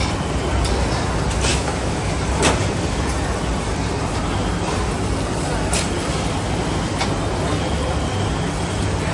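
Busy ambient background: a steady low rumble with a few sharp clicks and knocks, the loudest about a third of the way in.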